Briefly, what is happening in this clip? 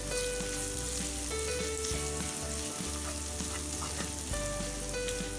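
Minced garlic, chili flakes and ground pepper sizzling in hot oil in a nonstick frying pan, stirred and scraped with a wooden spatula.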